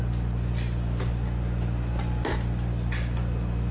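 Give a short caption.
Hands handling cardboard trading-card boxes: a few faint taps and scrapes.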